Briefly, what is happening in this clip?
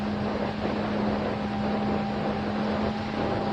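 Motor and propeller of a radio-controlled model airplane humming at a steady pitch, heard from a camera on board.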